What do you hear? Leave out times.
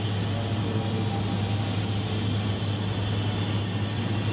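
Steady rushing noise with a constant low hum underneath, unchanging throughout.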